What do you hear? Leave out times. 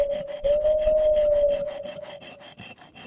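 A round file rasping in rapid strokes against the rusted cast iron of an antique charcoal iron.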